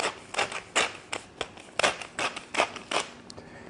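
Hand-turned pepper mill grinding peppercorns: a run of dry grinding clicks, about three a second, that stops shortly before the end.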